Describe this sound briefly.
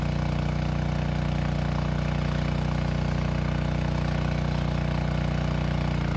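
Skid steer loader's engine running steadily, its pitch dipping briefly a few times as it takes load.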